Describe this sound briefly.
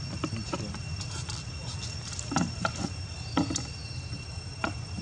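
Insects droning with two steady high tones over a low background rumble, broken by scattered short sharp clicks and rustles.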